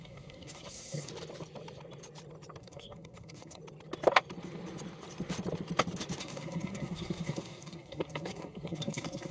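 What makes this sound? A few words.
panel handling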